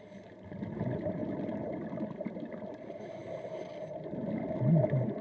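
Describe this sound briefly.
Scuba diver breathing through a regulator underwater: a short hiss on each inhale.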